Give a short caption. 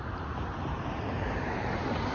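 A car approaching on the road, its tyre and engine noise growing steadily louder over a steady low rumble.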